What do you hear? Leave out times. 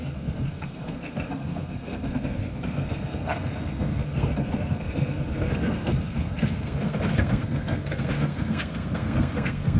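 Fiat-Hitachi W190 wheel loader's diesel engine working under load, with the steel chains on its tyres clinking and stones crunching under the bucket as it pushes debris along a gravel road. It grows steadily louder as the machine comes close.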